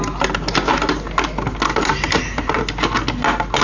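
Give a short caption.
Small plastic toy figures being handled, clicking and tapping irregularly against each other and a hard surface, with several sharper clacks.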